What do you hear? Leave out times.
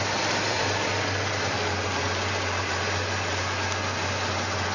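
Classic pickup's inline-six engine running under the open hood.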